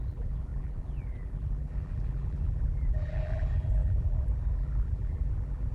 Warta river embankment, Srem - saw snarls
recorded by the river, bit outside of the city. someone working with a saw or a grinder on the other side of the river. distant traffic from the bridge (Roland r-07 internal mics)